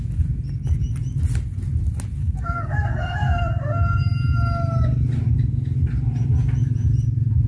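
A rooster crowing once, a single call of about two and a half seconds starting near three seconds in. It sits over a steady low rumble, with a few sharp clicks in the first seconds.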